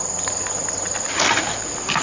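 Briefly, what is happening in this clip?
Insects chirring in a steady, continuous high-pitched buzz.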